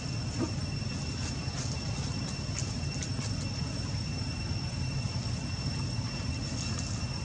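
Steady outdoor background: a low rumble with a thin, steady high-pitched whine over it and a few faint clicks. No monkey calls.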